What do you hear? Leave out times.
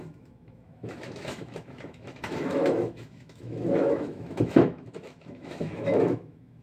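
Rummaging through a shelf of spices and packets: several bursts of rustling packaging, with a few sharp knocks of bottles and jars being moved.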